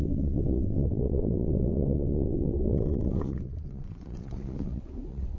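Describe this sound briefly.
Wind buffeting the microphone over a kayak on open water.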